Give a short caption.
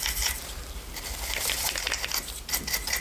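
A brush scrubbing caked dirt out of a vintage 1950s Wahl barber clipper's head, in rapid strokes with a few short pauses, and light knocks and clinks of the metal clipper parts being handled.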